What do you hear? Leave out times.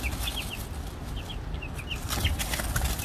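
A brood of nine-day-old meat chicks peeping: many short, high cheeps, scattered and overlapping, with a few soft clicks among them.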